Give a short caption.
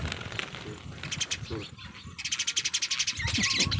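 Birds calling.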